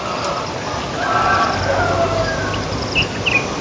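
Outdoor background with a few short bird chirps a little after the middle and faint voices in the distance.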